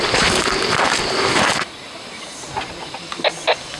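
Footsteps crunching on a dirt track with carried gear rattling, with two heavier steps standing out. This stops abruptly at about two seconds. Near the end come two short clucks from a chicken, about a third of a second apart.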